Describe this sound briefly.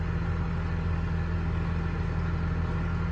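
Deutz-Fahr Agrotron 6180 tractor's six-cylinder diesel engine idling at a steady, low pitch.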